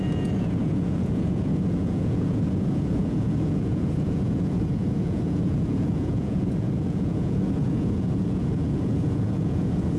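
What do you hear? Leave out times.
Steady, loud low rumble of a Boeing 737-800 heard from inside the passenger cabin.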